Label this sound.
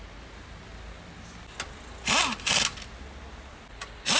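impact wrench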